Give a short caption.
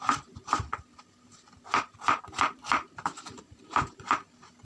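Kitchen knife dicing raw peeled potatoes on a wooden cutting board: irregular runs of sharp taps as the blade cuts through and strikes the board.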